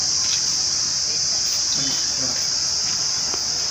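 Steady high-pitched insect chorus, a continuous shrill buzz, with faint low voices in the background.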